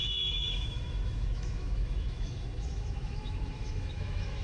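Steady low outdoor rumble with a few faint high chirps.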